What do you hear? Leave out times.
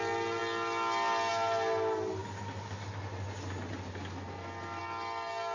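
Diesel locomotive air horn sounding six blasts, long and short mixed, for a grade crossing, over the steady low drone of EMD diesel engines.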